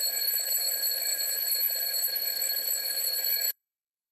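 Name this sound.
alarm clock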